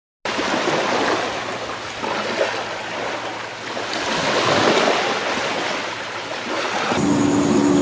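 Small waves washing onto a sandy beach, a rushing surge that swells and eases, starting abruptly a moment in. About six and a half seconds in it cuts to a steadier hiss with a low, steady hum.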